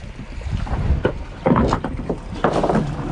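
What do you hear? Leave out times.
Knocks and thumps against a fishing boat's deck and gunwale over a steady low rumble of boat and sea, while a hand line is hauled in over the side.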